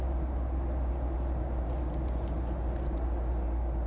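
Steady airliner cabin noise: a loud, unbroken low rumble with a constant hum over it.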